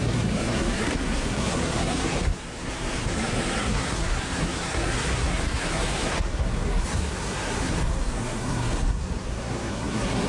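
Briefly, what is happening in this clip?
Motor yacht underway: a steady low engine drone under the rush of its churning wake, with wind buffeting the microphone.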